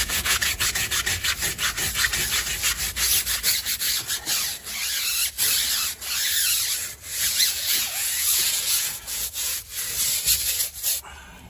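Stiff-bristled tyre brush scrubbing a wet, foamed rubber tyre sidewall in quick, irregular back-and-forth strokes, stopping near the end.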